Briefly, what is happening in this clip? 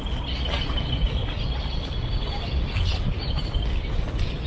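Outdoor ambience beside a city street: a steady low rumble of traffic.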